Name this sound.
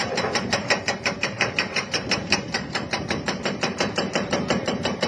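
demolition machinery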